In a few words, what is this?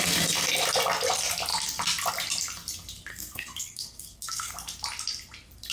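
bathtub faucet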